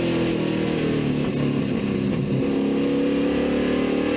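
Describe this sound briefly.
Street stock race car's engine at racing speed, heard from inside the cockpit.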